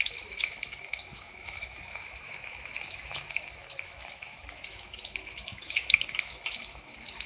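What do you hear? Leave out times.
Besan-battered spinach pakoras deep-frying in hot oil in a steel kadhai: a steady sizzle with many small crackles and pops as fresh battered pieces go into the oil.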